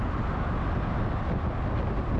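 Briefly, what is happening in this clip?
Steady rush of wind buffeting a handlebar-mounted camera microphone on a road bicycle riding at about 45 km/h, mixed with road and traffic noise.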